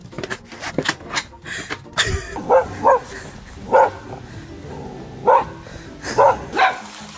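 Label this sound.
dog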